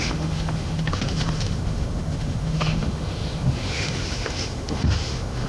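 Gear and handling knocks in a small fishing boat over a steady low background noise, with one sharp, loud thump about five seconds in.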